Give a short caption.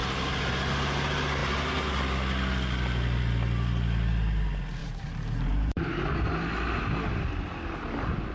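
Ford Ranger PX ute's engine pulling slowly at low revs up a rocky, rutted climb, growing louder as it approaches, with the tyres crunching over rock and loose gravel.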